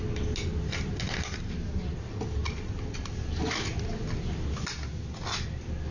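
Utility knife blade picking and scraping at a wall outlet plate to pry it loose, giving scattered light clicks and short scrapes at irregular moments.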